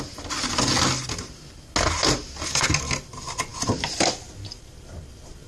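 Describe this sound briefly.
Clear plastic protector case being handled and the blister card slid out of it.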